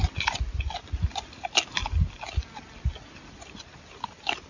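Alpaca chewing close to the microphone: faint, irregular crunching clicks, with a few low thumps in the first couple of seconds.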